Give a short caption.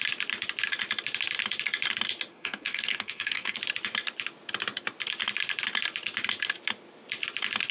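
Fast, steady typing on a custom 60% mechanical keyboard: Holy Panda tactile switches lubed with Tribosys 3204, in a black aluminum KBDfans Tofu60 case with ePBT keycaps. A dense run of keystroke clacks with a few brief pauses, a sound the builder calls pretty good but a little hollow.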